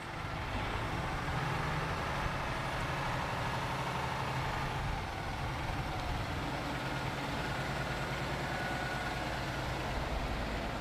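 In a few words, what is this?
truck engine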